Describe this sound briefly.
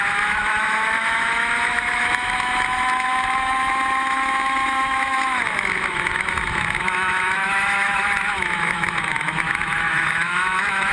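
Iame X30 125cc two-stroke kart engine heard from on board at race pace.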